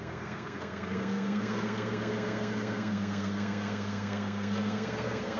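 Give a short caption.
Off-road truck-trial prototype's engine running under load as it crawls over rough ground.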